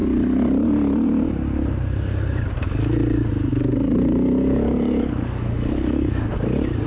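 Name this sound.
motorcycle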